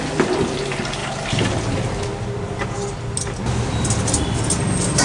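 Hot oil bubbling and crackling as duck pieces deep-fry in a wok, with a few light clicks near the end.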